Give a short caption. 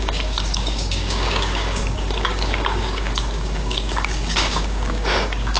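A person chewing a mouthful of salmon, close to the microphone: scattered soft, wet mouth clicks and smacks.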